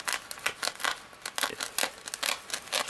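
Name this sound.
knife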